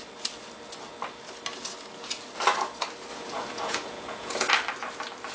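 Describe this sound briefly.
Irregular plastic clicks, taps and rattles as an Akai MPK Mini's circuit board and its tie-wrapped USB cable are worked into the plastic case, with a few louder knocks, over a faint steady hum.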